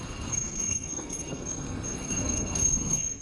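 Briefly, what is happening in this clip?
Santa Cruz Heckler mountain bike descending a rough forest dirt trail at speed: continuous clatter and rattle of the bike and tyres over the ground, with wind noise, and a thin high ringing tone on top.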